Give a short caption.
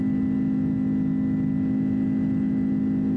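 Cabin sound of a Boeing 767-300 climbing out after takeoff: its General Electric CF6 turbofan engines drone steadily, a strong low hum with a thin high whine above it and the rush of air around the fuselage.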